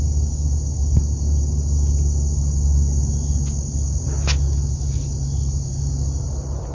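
Steady high-pitched chorus of singing insects over a low rumble on the microphone. The insect sound cuts off suddenly near the end, with short clicks about a second in and again about four seconds in.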